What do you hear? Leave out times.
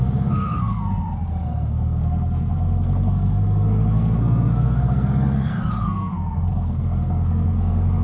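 Ford F1000 pickup's turbo diesel heard from inside the cab, accelerating through the gears: engine revs climb in each gear and drop at four upshifts. Each shift is marked by a falling whistle from the turbo.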